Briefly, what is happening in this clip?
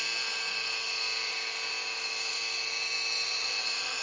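Knight 50 3D radio-controlled model helicopter flying: a steady, high whine from its motor and rotors, made of several pitches at once, drifting slightly up and down in pitch as it manoeuvres.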